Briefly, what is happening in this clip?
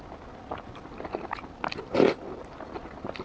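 Close-miked eating of soupy rice from a wooden spoon: wet chewing and smacking with small clicks.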